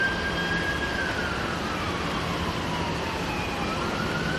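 Police car siren wailing, its pitch sliding slowly down and then rising back up near the end: backup units coming with lights and siren.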